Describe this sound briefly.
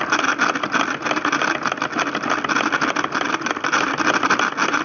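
Small solenoid engine, converted from a Stirling engine, running steadily, its solenoid clicking in a fast even rhythm as it drives a model line shaft through belts and pulleys.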